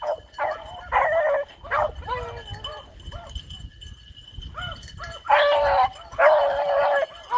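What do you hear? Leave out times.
A pack of beagles baying while running a rabbit through thick brush: many overlapping bays and barks in irregular bursts, some drawn out and falling in pitch.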